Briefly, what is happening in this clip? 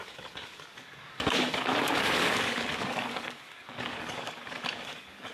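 Downhill mountain bikes ridden hard past the trackside one after another: tyres tearing over dirt and rock in rising and falling passes, with sharp knocks of wheels and suspension striking rocks.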